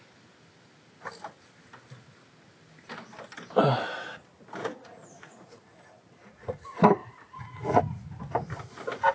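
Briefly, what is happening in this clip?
Clicks and clunks of a socket ratchet and of a V6 engine's valve cover being worked loose and lifted from the cylinder head.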